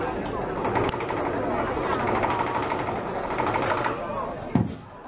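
Crowd chatter of many diners talking at once in a large banquet hall. A single low thump sounds nearly five seconds in, after which the chatter is quieter.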